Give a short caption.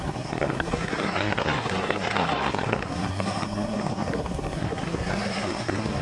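Quadcopter drone's electric motors and propellers whirring right at the onboard camera, a steady hum whose pitch dips and rises again and again as the drone manoeuvres, with wind buffeting the microphone.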